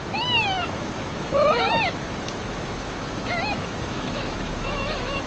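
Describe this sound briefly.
Three-day-old Devon Rex kittens mewing faintly while they nurse and jostle for teats: about five short, high, rising-and-falling squeaks.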